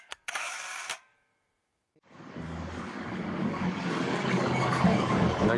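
A couple of sharp clicks and a short burst of noise, then about a second of silence. Outdoor noise with a low, steady motor hum then fades in and grows louder.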